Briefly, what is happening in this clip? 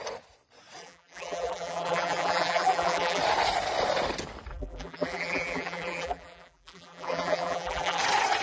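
Bezgar HM124 RC truck's 2847 brushless electric motor running under throttle as the truck drifts, its tyres churning and spraying snow. The sound comes in surges.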